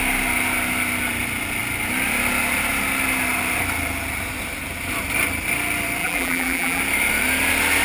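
Quad ATV engine running under throttle across sand, its pitch rising and falling several times as the throttle is opened and eased off.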